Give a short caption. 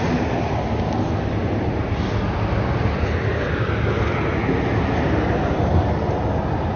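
Steady outdoor background noise with a low rumble throughout, and a few faint clicks.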